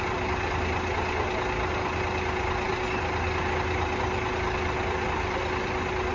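Scania coach's rear-mounted diesel engine idling steadily, with a steady whine held over the low engine rumble.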